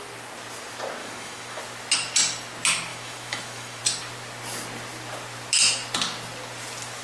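Irregular sharp metallic clicks and clacks as a lathe chuck is turned by hand, with a cluster of louder ones about six seconds in. A steady low hum runs underneath.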